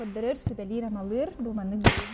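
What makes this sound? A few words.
staple gun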